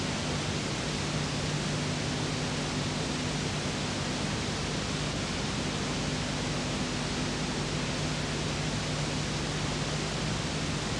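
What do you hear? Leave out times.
Steady, unbroken hiss with a low hum underneath: noise from the recording and transfer chain, with no sound of the action itself.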